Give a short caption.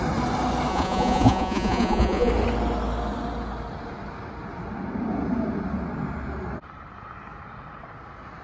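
Road traffic on a town street.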